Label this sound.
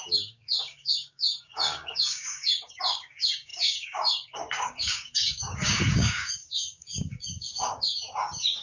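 bird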